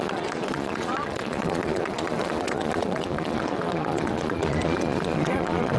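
Car driving around the vertical wooden plank wall of a well of death: its engine running and a rapid, continuous clatter from the wall as the tyres pass over it. Voices are heard over it.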